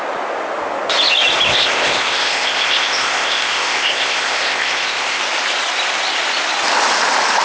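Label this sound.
stream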